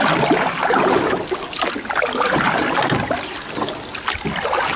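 Water splashing and sloshing unevenly, with a sharper splash about three seconds in.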